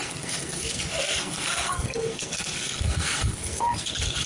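Dry, gritty sand-cement mix with small stones crumbled in the hands and poured through the fingers: a grainy crunching and trickling with a few sharp clicks, and a run of low thumps in the second half as the handfuls are squeezed and dropped.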